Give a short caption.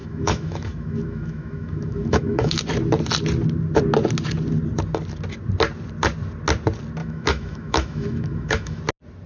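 Slime being folded, poked and kneaded by hand, giving irregular sharp clicks and pops as trapped air bursts, over a softer squishing sound that swells in two longer stretches.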